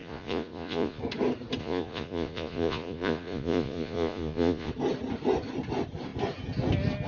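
Rhythmic scraping strokes, about two to three a second, with an even, steady pace.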